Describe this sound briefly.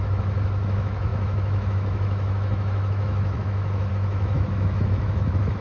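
Ford farm tractor engine running at a steady speed, heard from the driver's seat close to its upright exhaust muffler, a loud, even, deep hum that doesn't change.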